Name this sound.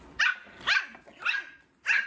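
dog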